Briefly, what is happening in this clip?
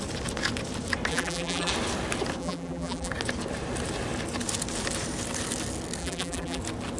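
Guinea pigs chewing hay close to the microphone: a dense run of small crisp crunches and rustles of dry hay strands, over a faint steady low hum.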